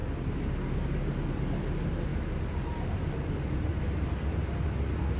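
Steady rumble of road traffic around a bus station, with no single event standing out.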